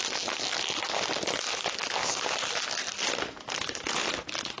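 Plastic potato chip bag being handled and crinkled in the hands, an irregular crackling that comes and goes with short lulls.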